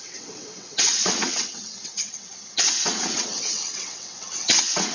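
Pneumatic eyelet machine setting metal eyelets into canvas: three strokes about two seconds apart, each a sudden clack of the press followed by a hiss of air that dies away within a second.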